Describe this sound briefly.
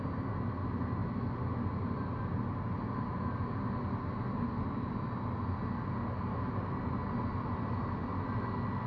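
Jet engines of a Boeing 757-200 running at idle as it taxis: a steady rush with a high whine in it.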